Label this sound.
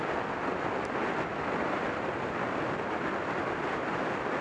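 wind noise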